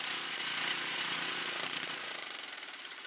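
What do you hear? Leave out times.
Tecumseh 10 hp single-cylinder engine on a Homelite 5000-watt generator running just after starting.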